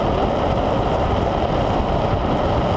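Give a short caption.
Steady rush of wind and tyre noise from an unpowered speed trike coasting fast down an asphalt road.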